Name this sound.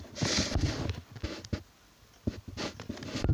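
handling noise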